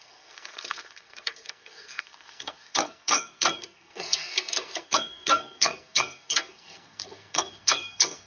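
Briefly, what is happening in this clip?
Hand ratchet with a socket clicking in several quick runs as the 14 mm caliper bracket bolts on a rear disc brake are worked loose.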